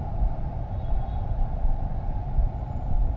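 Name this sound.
scooter ride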